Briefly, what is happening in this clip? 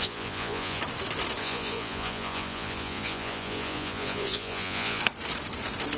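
Steady rain falling on the street and houses, an even hiss with a few sharp taps of drops close by.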